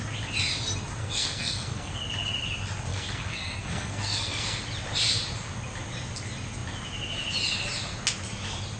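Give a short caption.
Assorted wild birds calling: many short, high chirps and whistled notes scattered throughout, over a steady low hum.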